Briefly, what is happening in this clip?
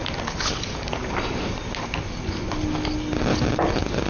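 A man eating rice by hand, close to the microphone.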